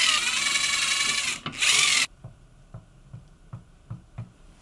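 Cordless drill driving a screw into a wooden frame: a loud motor whine that pauses briefly about one and a half seconds in, then runs again for a short burst and stops suddenly. After it, a string of soft knocks of wooden parts being handled, about two or three a second.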